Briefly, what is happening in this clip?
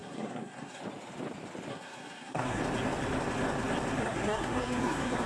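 Diesel shunting locomotive's Gardner engine running at idle, with scattered clanks and knocks.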